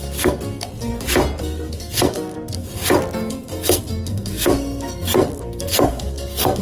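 Kitchen knife cutting through peeled nagaimo (Chinese yam) down onto a wooden cutting board: about ten evenly spaced knocks, a little more than one a second.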